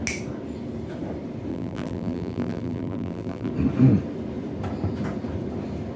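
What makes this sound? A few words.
wire cutters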